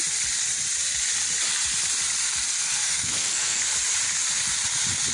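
Chunks of meat frying in hot oil and animal fat in an aluminium pot, with a steady sizzle.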